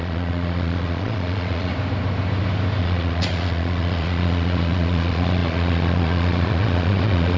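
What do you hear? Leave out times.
Two diesel-electric locomotives, NR class NR1 leading 82 class 8236, hauling a steel train past at low speed: a steady deep engine drone that grows louder as they approach.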